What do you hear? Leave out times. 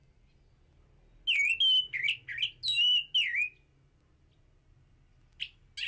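Orange-headed thrush singing.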